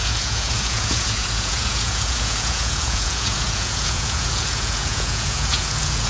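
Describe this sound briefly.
Steady hiss of water from a floating pond fountain aerator spraying up and falling back onto the pond surface, over a low steady rumble.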